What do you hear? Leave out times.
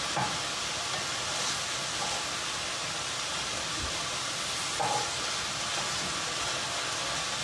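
Sausage pieces and broccoli florets sizzling steadily in a frying pan as the sausage is flipped over after browning on the first side, with occasional light clicks of the cooking utensil against the pan.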